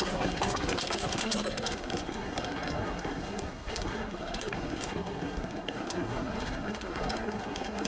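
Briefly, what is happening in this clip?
Mountain bike running along a gravel forest trail: tyre rumble on the surface, irregular rattles and clicks from the bike, and wind noise on the microphone.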